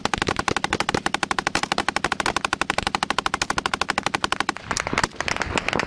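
Automatic gunfire at close range: one long continuous burst of about ten rounds a second, breaking off about four and a half seconds in, followed by scattered single shots and short bursts.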